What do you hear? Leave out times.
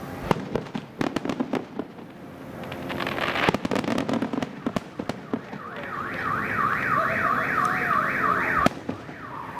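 Aerial fireworks bursting with sharp bangs and crackles. Under them, a car alarm cycles through its tones.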